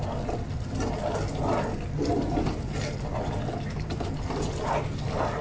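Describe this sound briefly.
A wooden spatula stirring semolina halwa through its sugar-water syrup in a pan, with wet swishing and scraping in uneven strokes over a steady low hum.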